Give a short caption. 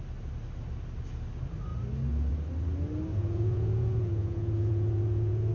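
Cummins ISL diesel engine and Allison B400R automatic transmission of a 2005 New Flyer D40LF city bus, heard from inside the passenger cabin.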